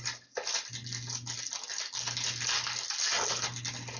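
Trading cards rustling and sliding against each other as hands handle and sort them. It is a dense, crackly rustle that swells, loudest about three seconds in.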